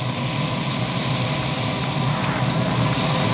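Continuous-mist spray bottle hissing steadily as it sprays a fine mist over beef ribs, with a faint steady hum underneath.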